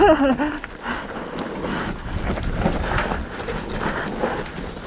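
Mountain bike rattling and clattering over a rough, rocky downhill trail, with irregular knocks from the frame and wheels and a low rumble of wind on the microphone.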